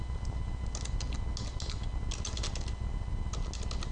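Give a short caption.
Computer keyboard typing in short bursts of keystrokes with pauses between them, over a steady low hum.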